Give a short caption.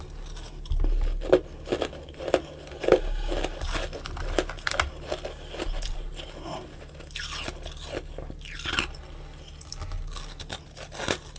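Close-miked crunching and chewing of powdery frost ice.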